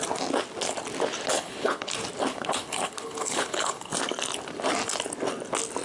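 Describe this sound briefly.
Close-miked chewing and crunching of fried snacks and raw salad, with many sharp crunches.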